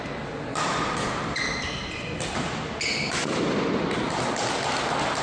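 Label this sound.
badminton rally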